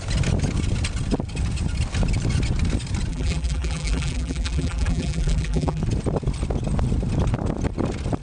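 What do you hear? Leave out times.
Dog-drawn Sacco cart rolling fast over a rough grass and dirt track.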